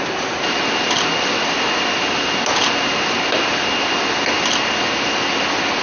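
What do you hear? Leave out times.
Car assembly-line ambience.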